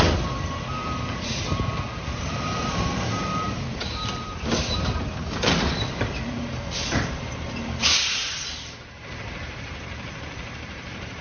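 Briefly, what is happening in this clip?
Recycling truck's diesel engine running.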